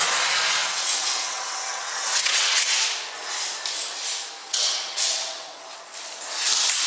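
Rustling and rubbing noise from a camera being carried on the move, surging and fading unevenly, with a few faint knocks.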